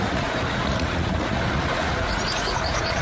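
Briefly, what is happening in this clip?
Outboard motor of a small cabin cruiser running just ahead, its propeller churning the water, over a steady rush of water and wind.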